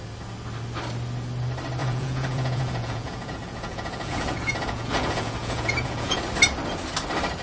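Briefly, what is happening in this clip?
Inside a vehicle driving off-road.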